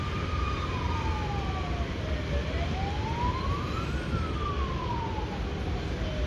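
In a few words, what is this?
siren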